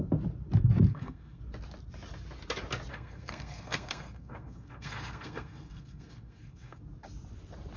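Paper rustling and sliding as sublimation transfer sheets and butcher paper are handled on a table, with a couple of dull thumps about half a second in.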